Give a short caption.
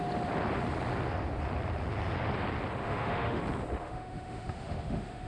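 Outboard motor running steadily, pushing an aluminium boat along at speed, with a steady whine over the engine, water rushing past the hull and wind buffeting the microphone.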